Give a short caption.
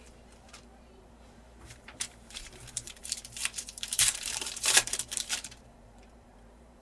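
Foil wrapper of a trading-card pack crinkling and tearing as it is ripped open by hand.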